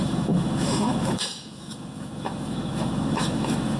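Spoon stirring a chunky salad in a ceramic mixing bowl, soft and faint, with one sharp clink of the spoon against the bowl about one and a half seconds in.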